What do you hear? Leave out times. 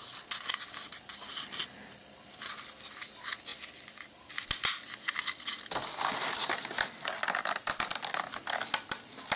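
Close-up handling of a plastic Pez candy dispenser.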